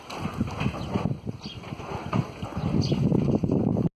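Goats crowding at close range: irregular scuffs and knocks of hooves on dry dirt, louder in the last second.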